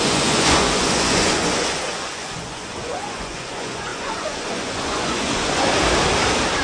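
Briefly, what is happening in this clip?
Small waves breaking and washing up the sand close by.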